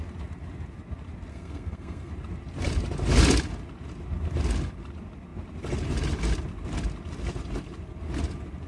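Road noise heard from inside a moving intercity bus: a steady low rumble with several swelling whooshes of passing traffic, the loudest about three and a half seconds in.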